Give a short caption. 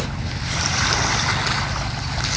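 Wind rumbling on the phone's microphone.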